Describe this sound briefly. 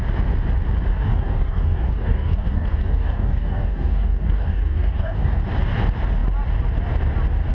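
Light aircraft's engine and slipstream wind in the cabin of a jump plane with the door open: a steady, loud drone.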